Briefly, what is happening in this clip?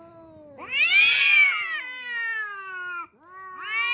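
Domestic cat yowling in a face-off with another cat: three drawn-out wails that rise and fall in pitch.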